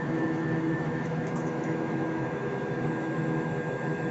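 Steady drone of a jet airliner's engines and airflow heard inside the passenger cabin, with a low hum and a faint high whine running through it.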